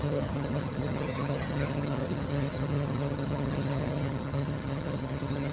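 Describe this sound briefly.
Steady rumble of a moving passenger train heard from inside a dome car, with faint passenger voices in the background.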